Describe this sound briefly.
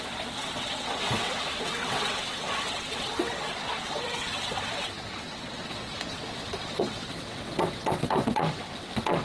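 Hammer driving nails into wooden planks. A few scattered blows.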